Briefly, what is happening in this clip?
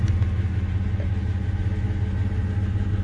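Chevrolet S10 ZR2's 4.3-litre V6 idling steadily, heard from inside the cab.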